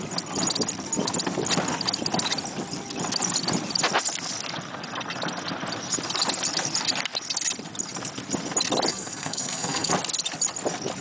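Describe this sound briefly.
A pony's hooves clip-clopping on a sandy dirt road as it pulls a horse-drawn cart, with the cart rattling along behind it.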